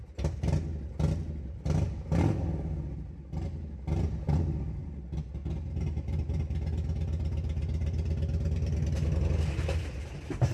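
Motorcycle engine being ridden into a camper's garage. It is revved in short blips at first, then held steadier and louder, and it falls away about ten seconds in.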